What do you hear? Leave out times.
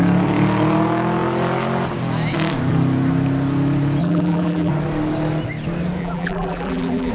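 Rally car engine out of sight, revving hard and climbing through the gears with several drops in pitch at the changes as it approaches.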